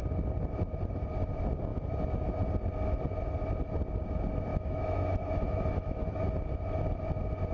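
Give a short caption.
Touring motorcycle cruising at steady road speed: the engine runs under constant wind and road noise.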